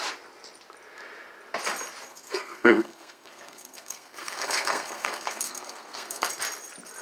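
Crinkly nylon cat play tunnel rustling in irregular bursts as a cat scrambles through it, with one brief, louder thump about three seconds in.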